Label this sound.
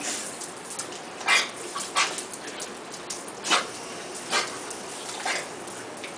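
dog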